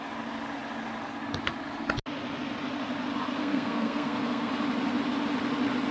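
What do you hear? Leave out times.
Pelton-wheel micro-hydro turbine and its rewired Smart Drive washing-machine motor generator running: a steady hum under the hiss of the water jet and the flowing stream. The balance of hum and water shifts at a couple of cuts.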